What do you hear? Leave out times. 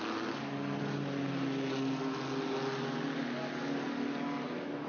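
Engines of several pre-1935 Grand Prix racing cars running hard as they pass, several engine notes overlapping.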